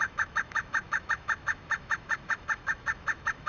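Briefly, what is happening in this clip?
Pileated woodpecker calling.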